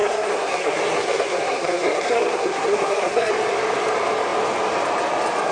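Lionel-type O gauge electric toy trains running on the layout's metal track: a steady mechanical whir and rattle of motors, gears and wheels.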